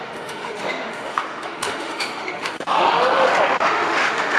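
Table tennis rally: the celluloid ball clicks off the paddles and table about twice a second. About three seconds in, the spectators break into loud cheering and applause as the point ends.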